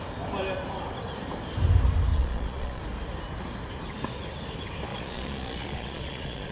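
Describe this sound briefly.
Tennis rally on a hard court: a ball is struck back and forth with rackets and bounces on the court, with a player's short grunt on several shots.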